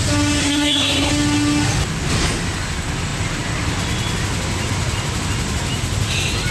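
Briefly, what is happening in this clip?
Steady low background hum of traffic with faint high chirps.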